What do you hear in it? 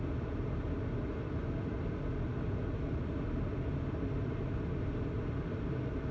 Sound effects > Objects / House appliances
Air Return Vent (loop)
Recorded an air return vent with my MKH 60 shotgun mic into a Zoom F3. Got up as close to it as I could. Minimally EQ'd and processed, and made to loop seamlessly.
blowing, shotgun, mkh-60, home, cool, vent, f3, warm, conditioning, blow, air-conditioning, hum, house, cold, ac, air, fan, hvac, wind, loop, zoom, furnace, mkh